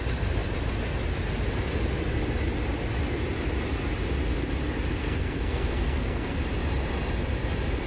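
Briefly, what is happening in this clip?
Union Pacific freight train rolling past at speed: a steady, loud rumble of diesel locomotives and freight cars, with wheels clattering on the rails.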